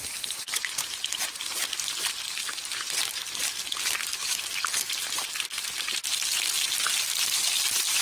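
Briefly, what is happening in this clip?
Chopped onion and sausages sizzling in a frying pan over a small wood-burning stove.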